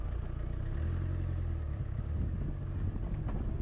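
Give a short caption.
Land Rover 110's engine working under load while driving through mud and standing water. Its pitch rises and falls several times as the throttle is opened and eased off, over a steady wash of water and mud noise.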